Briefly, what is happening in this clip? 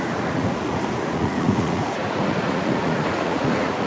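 Sea waves washing up the beach, with wind buffeting the microphone.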